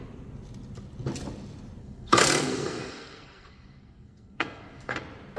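Cordless impact wrench running in one short, loud burst about two seconds in as it breaks loose and spins off the 15/16 mower blade bolt, its sound fading out over a second or so. Near the end, three sharp metal clunks as the tool and parts are set down on the steel mower deck.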